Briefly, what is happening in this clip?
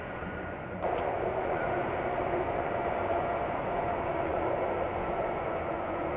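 Steady road and engine noise of a vehicle travelling at speed, heard from inside, with faint drifting tones.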